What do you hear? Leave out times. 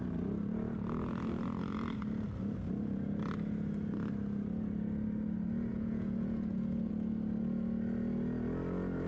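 ATV engine running steadily while riding.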